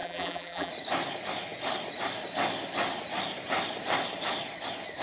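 Jeweller's soldering torch blowing its flame onto a brass ring, heating the ring red before the solder is flowed. A steady hiss with a rhythmic pulse about three times a second.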